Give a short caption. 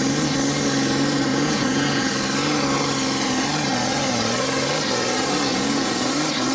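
John Deere 6030 pulling tractor's diesel engine running flat out under load as it drags the sled.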